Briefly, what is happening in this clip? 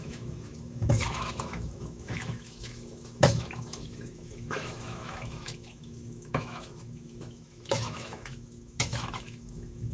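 A metal spoon stirring in a stainless steel pan of soup: irregular clinks of the spoon against the pan and liquid sloshing.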